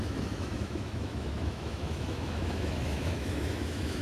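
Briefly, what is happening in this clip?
Freight train cars rolling past: a steady rumble of steel wheels on the rails, with a clickety-clack of wheel sets passing over rail joints.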